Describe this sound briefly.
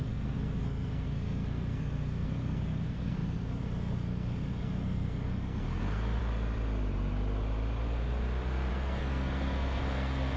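Motorcycle engine running steadily on a mountain descent, under wind and road noise.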